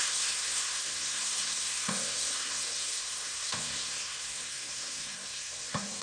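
Shrimp, garlic and onion sizzling in oil in a frying pan over a gas flame while the pan is shaken. The sizzle is loudest at first and slowly eases off. A sharp knock at the start and a few lighter knocks of the pan come through it.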